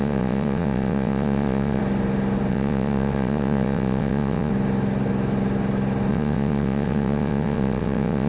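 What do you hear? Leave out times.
Cirrus SR22's six-cylinder piston engine and propeller droning steadily in the cabin under climb power, an even hum with a strong low tone that does not change.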